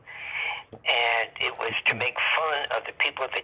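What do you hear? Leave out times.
Speech only: a voice talking steadily, sounding thin and cut off in the highs as over a phone or internet call line.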